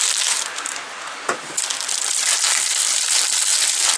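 Packaging crinkling and rustling as it is worked open by hand, in a burst at the start and again steadily from about two seconds in, with a single click in the quieter stretch between.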